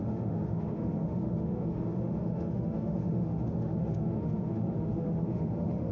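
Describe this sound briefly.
Steady running noise of a car cruising along an open road, a low rumble of engine and tyres heard from inside the car. It stays even throughout, with no change in speed.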